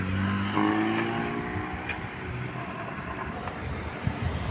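A passing car's engine accelerating, its pitch climbing steadily for about two seconds, then fading into steady road traffic noise.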